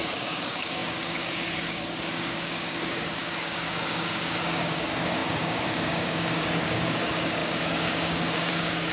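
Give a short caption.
Electric pressure washer (Ryobi 1600) spraying water across a stripped car's metal floor: a steady hiss of spray over a steady motor hum, with a shop vac running and sucking up the water.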